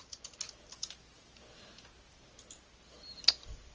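Typing on a computer keyboard: a quick run of about half a dozen keystrokes in the first second, a couple more a little later, and one sharper click near the end.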